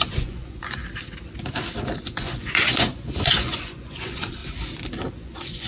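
Stiff paper word pieces being handled and slid over a card on a cutting mat: soft rustling and scraping, with two sharp taps about three seconds in, half a second apart.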